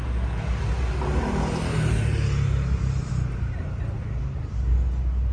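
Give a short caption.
Road traffic.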